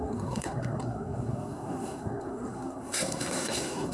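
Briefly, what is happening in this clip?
Footsteps crunching through dry brush and snow, with scattered sharp snaps of twigs breaking.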